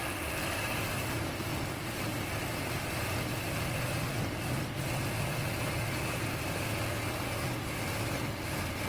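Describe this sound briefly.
Belt-driven wood lathe: a few faint clicks.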